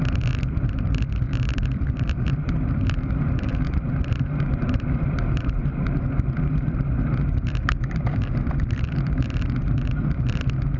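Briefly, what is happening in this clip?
Wind rushing over the microphone of a camera on a road bicycle ridden fast, a steady loud rush with a deep rumble of road and wind buffeting. Many small sharp clicks sit on top of the rush.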